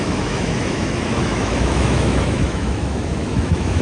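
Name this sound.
sea waves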